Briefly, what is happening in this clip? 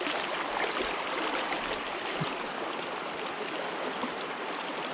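Shallow mountain stream running over a cobble bed: a steady rush of moving water.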